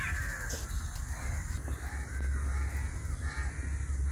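Crows cawing a few times in the background, faint, over a low steady rumble.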